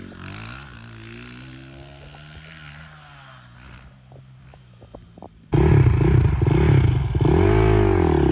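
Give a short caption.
A small Honda 80 dirt bike's engine being ridden, its pitch rising and falling with the throttle.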